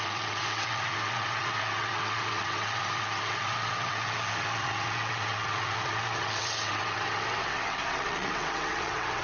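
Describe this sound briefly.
Yamaha FZ6R's 600 cc inline-four engine idling steadily.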